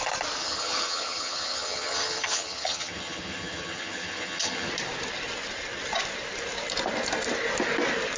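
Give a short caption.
Socket ratchet clicking quickly while a bolt is run into a brake caliper, with a combination spanner holding the other end. The clicking comes in two runs.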